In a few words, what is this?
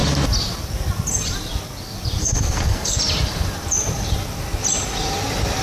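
vehicle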